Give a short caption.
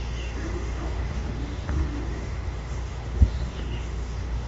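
Outdoor ambience: faint, scattered bird chirps over a steady low rumble.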